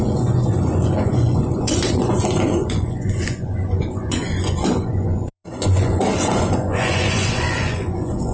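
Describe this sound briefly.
Metal slotted spoon clinking against a stainless steel pot while stirring and scooping boiled sweet corn kernels in water: a few scattered clinks.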